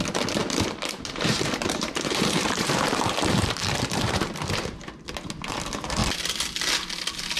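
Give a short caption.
Lay's potato chip bag crinkling as it is handled, and potato chips crackling as they are crushed between gloved hands.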